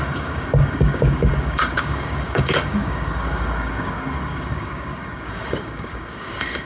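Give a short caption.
Acrylic stamp block with a rubber stamp being handled and pressed onto a paper label on a craft mat.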